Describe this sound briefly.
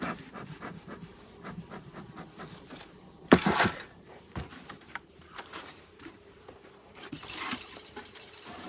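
Scattered knocks, scrapes and rustles of beehive parts and gear being handled.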